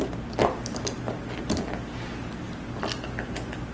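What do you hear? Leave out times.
Corgi puppy chewing and mouthing a small toy while rolling on its back on carpet.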